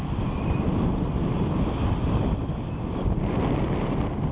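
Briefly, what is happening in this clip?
Airflow buffeting the microphone of a camera on a flying paraglider: a loud, steady rush of wind noise, mostly a low rumble.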